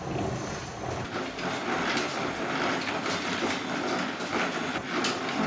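Manual chain hoist being hauled by hand, its chain rattling and clattering in a dense run of irregular metallic ticks as it lifts a heavy steel beam.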